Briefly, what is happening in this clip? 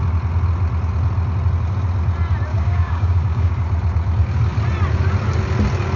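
Combine harvester's diesel engine running at a steady low hum, heard through the open cab door.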